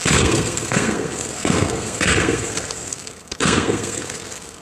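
Consumer category F2 fireworks cake firing shot after shot: about six sharp bangs, irregularly spaced half a second to over a second apart, each trailing off in a long echoing rumble.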